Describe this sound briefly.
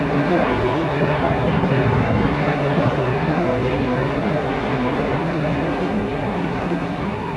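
Distant heritage train of diesel-electric locomotives and carriages crossing a viaduct.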